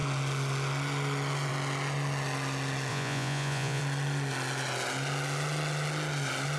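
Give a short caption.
Tractor-pulling tractor engines running hard under load. First a red pulling tractor's engine surges up and down in pitch. After a cut, a John Deere tractor's engine is held at high revs.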